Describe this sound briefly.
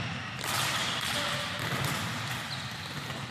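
Many volleyballs being struck with hands and forearms and bouncing on a court in a large sports hall.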